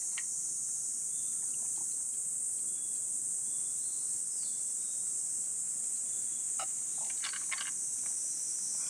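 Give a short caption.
Steady, high-pitched buzzing chorus of summer insects.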